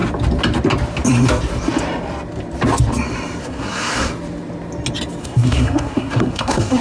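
Handling noise as a rubber dishwasher drain hose and its clamp are worked onto a garbage disposal's inlet: scattered small clicks, rubs and a short rustle, over a faint steady low hum.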